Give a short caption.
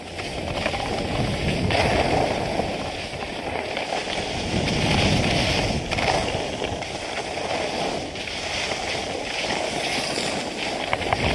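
Skis scraping and carving on groomed snow.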